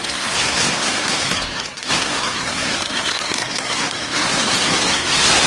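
Thin plastic wrapping rustling and crinkling as it is pulled out from under a foam mattress, growing louder near the end.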